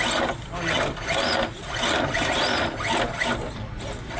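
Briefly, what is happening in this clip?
Radio-controlled rock crawler's small electric motor and drivetrain whining in short bursts, the pitch rising and falling with each push of the throttle as it is driven over the course.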